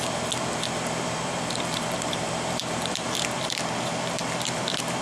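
Young Virginia opossum eating dry cat food: sharp, crisp crunches of kibble, mostly in a cluster about halfway through, over a steady low hum.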